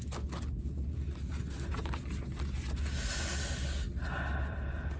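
Paper index cards rubbing and sliding against each other as one is pulled from a stack that is stuck together. There are a few light clicks at the start and a longer rustle about two and a half seconds in, over a steady low room hum.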